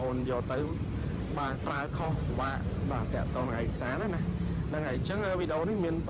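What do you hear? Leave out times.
A voice talking almost without a break over a steady low hum from the Hyundai Starex van's engine idling.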